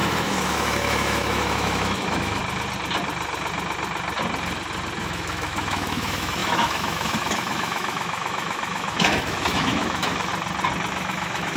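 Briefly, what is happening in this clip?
Tractor diesel engines running steadily at idle.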